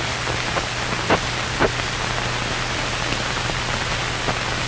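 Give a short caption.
Steady hiss with a low hum and a few scattered clicks and pops: the surface noise of an old film soundtrack.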